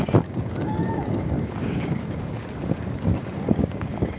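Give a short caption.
Mountain bike rattling and clattering down a rough dirt trail, its tyres rolling over dirt, roots and loose stones, with wind buffeting the camera microphone.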